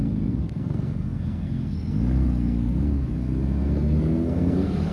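Motorcycle engine under way, its pitch rising and falling with the throttle and climbing steadily for about two seconds in the middle, over a low rumble.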